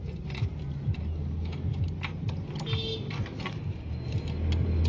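Metal tools clicking and scraping against metal as a rod and a screwdriver lever a Royal Enfield 350's starter one-way clutch bearing out of its seat. A vehicle engine hums steadily in the background, louder about a second in and again near the end.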